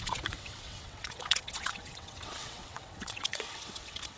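Lamb kidneys sliding off a steel platter into a kadai of water a few at a time, each landing with a small irregular splash.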